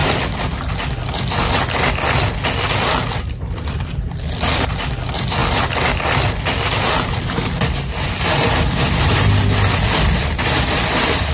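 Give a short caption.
Thin clear plastic bags crinkling and rustling on and off as a child's hands pull vegetables out of them.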